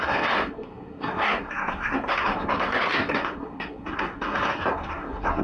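Crinkling and rustling of a plastic food pouch being handled, a quick irregular series of crackly bursts.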